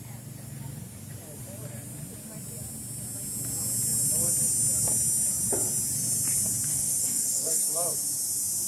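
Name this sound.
insects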